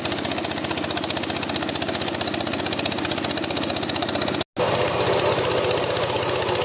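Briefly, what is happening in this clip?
Small single-cylinder diesel engine running steadily under load, driving a rice thresher as rice stalks are fed into the drum.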